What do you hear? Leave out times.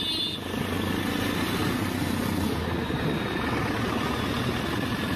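Motor scooter riding along.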